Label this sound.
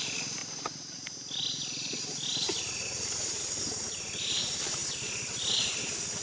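monkey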